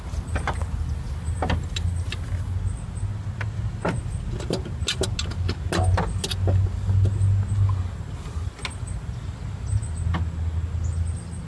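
Handling noise from tools and engine parts: irregular sharp clicks and knocks, bunched about four and a half to six and a half seconds in, over a low steady hum.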